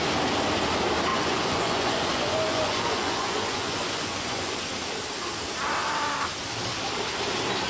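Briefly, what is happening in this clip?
Big Thunder Mountain Railroad mine-train roller coaster rolling along its track, heard from a seat on board: a steady, unbroken rush and rumble of wheel and track noise.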